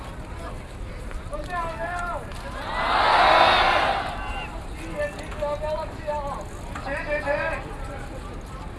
Thousand Protesters gather making event, Everyone singing protest songs, Selling ice cream diner, Shouting slogans, Binaural recordings, Sony Pcm d50+ Soundman OKM II
Taipei City, Zhongzheng District, 林森南路地下道, 10 October